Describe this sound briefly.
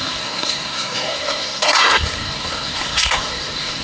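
Camping gear being handled.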